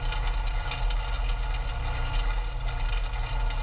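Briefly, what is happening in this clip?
Polaris RZR 900 side-by-side's engine running as it drives a dirt trail, heard from inside the cab. Its pitch shifts up and down several times with the throttle.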